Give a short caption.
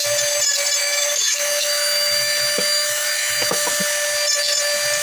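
Handheld electric power tool running at a steady whine while cutting into an ebony hardwood mug, with frequent rasping and ticking as the wood meets the cutter.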